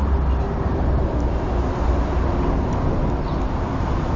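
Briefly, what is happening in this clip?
Steady rumble of road traffic.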